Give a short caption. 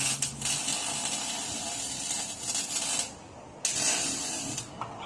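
Electric arc welding on a car's engine-bay steel: the arc crackles and sizzles steadily.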